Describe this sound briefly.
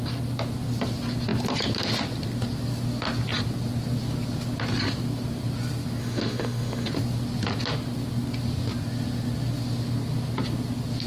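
Wood-mounted rubber stamps being picked up and stacked by hand: irregular clacks and knocks of the wooden blocks, over a steady low hum.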